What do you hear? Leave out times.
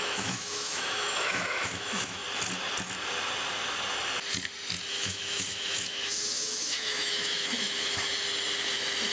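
Vacuum cleaner running steadily, drawing through a hose nozzle that a cat is pawing and biting.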